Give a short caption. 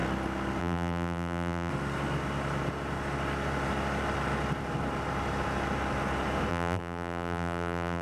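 BMW Rockster's boxer-twin engine running at cruising speed, mixed with rushing wind noise.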